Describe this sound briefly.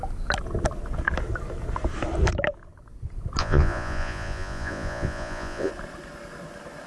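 Sea water sloshing and splashing around an action camera moving between the surface and underwater, with irregular sharp knocks and bubbling.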